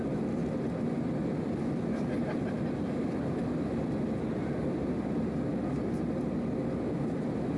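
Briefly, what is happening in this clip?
Steady cabin roar of an Airbus A320-214 climbing after takeoff, heard inside the cabin over the wing: the CFM56 turbofans and rushing airflow make a loud, even rumble with a faint steady hum.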